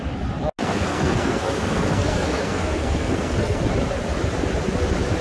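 Steady rushing noise of ocean surf and wind, with a brief cut to silence a little under half a second in.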